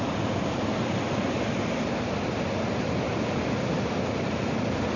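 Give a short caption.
Muddy floodwater rushing through a concrete-lined wadi channel in a steady, turbulent torrent after thunderstorm rain.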